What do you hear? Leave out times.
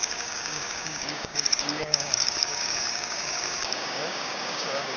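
Outdoor ambience on a woodland path: footsteps on the earth track and faint voices. A high, rapidly pulsing trill comes in bursts.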